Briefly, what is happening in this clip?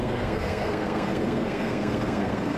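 MH-65 Dolphin helicopter hovering close overhead during a basket hoist, its rotor and engine noise loud and steady. A stack of tones in the sound wavers up and down in pitch several times.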